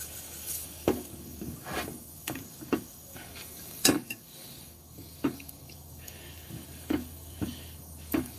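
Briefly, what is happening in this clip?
Scattered clinks and knocks of a seasoning shaker, bottles and utensils handled beside a charcoal grill, starting with a quick rattle of the shaker over the meat.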